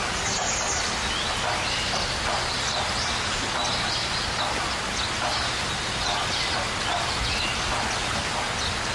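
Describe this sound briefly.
Steady rain falling, with domestic chickens clucking in short, repeated calls throughout.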